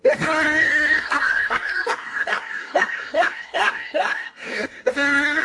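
A person laughing loudly in a string of short 'ha' bursts, about two to three a second, after an opening drawn-out vocal sound.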